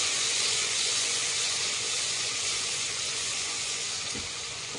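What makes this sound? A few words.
frying onions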